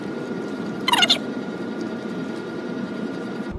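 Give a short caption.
Hand trowel digging into gravelly soil, with a few sharp clicks.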